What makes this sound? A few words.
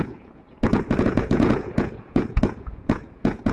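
fireworks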